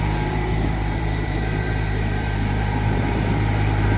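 Small diesel engine of a Solis compact tractor running steadily as the tractor drives over concrete, pushing a loader-mounted sweeper brush.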